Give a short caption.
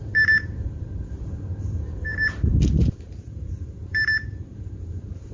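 Samsung Galaxy J2 Prime's loudspeaker playing short preview beeps as its volume sliders are dragged.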